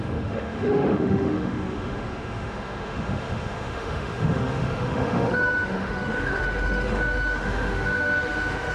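Machinery running at a marble quarry: a steady low noise, joined about five seconds in by a steady high whine that holds to the end.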